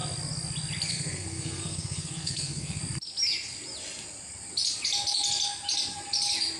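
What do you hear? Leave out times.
Birds chirping in garden trees.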